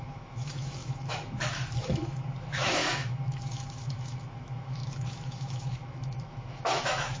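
Kitchen tongs tossing spaghetti in a creamy sauce in a pan: wet squelching in a few short bursts, the loudest just past six and a half seconds in, over a steady low hum.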